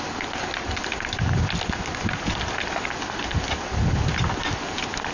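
Rapid, irregular sharp clicks and small clatters, with a few low thuds in between.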